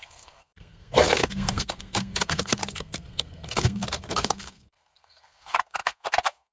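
Hard plastic toy pieces cracking and snapping under a slowly rolling car tyre: a dense run of sharp cracks lasting a few seconds, then a few scattered snaps.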